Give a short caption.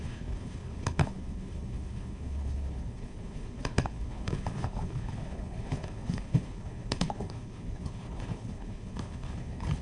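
Scattered clicks of a Microsoft Bluetooth mouse's buttons, three of them sharper than the rest, over a faint steady hum.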